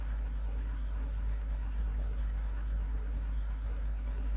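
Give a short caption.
Steady electrical mains hum with a faint hiss and no other sound.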